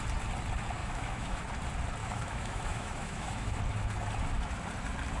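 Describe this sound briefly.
Steady outdoor background noise.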